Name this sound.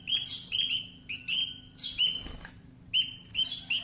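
nestling bird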